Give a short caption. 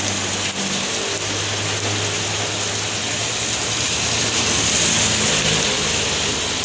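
Heavy rain pouring steadily onto a wet road, a constant even hiss.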